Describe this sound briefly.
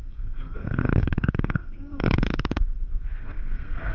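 Men's voices calling out and exclaiming without clear words.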